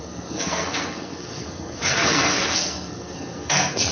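A kitchen oven door pulled open about two seconds in, then a sharp metallic clatter near the end as a metal baking sheet is slid off the oven rack.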